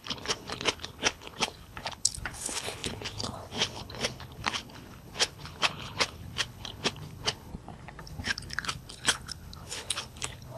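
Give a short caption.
A person biting and chewing raw tomato slices close to the microphone: a steady run of short, crunchy clicks.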